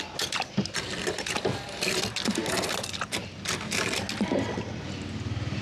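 Die-cast toy cars clicking and clacking against each other and the hard pool edge as they are handled, a quick irregular run of sharp clicks that stops about four and a half seconds in.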